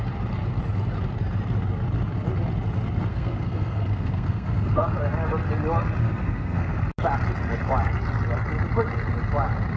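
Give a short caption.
Drag-racing car accelerating hard down the strip.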